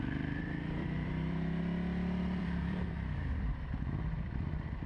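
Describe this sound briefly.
2013 Ducati Hypermotard SP 821's L-twin engine through a Termignoni full race exhaust, heard from on the bike while riding. The engine note rises and falls several times as the bike accelerates and slows, with steadier cruising in between.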